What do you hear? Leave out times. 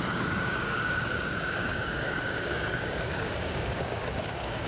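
Ride-on scale live steam locomotive running past with a train of cars.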